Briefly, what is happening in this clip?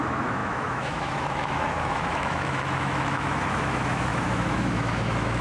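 Engines of classic American cars running as they drive off one after another, with a low engine note throughout.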